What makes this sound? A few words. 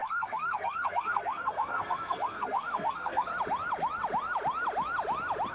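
siren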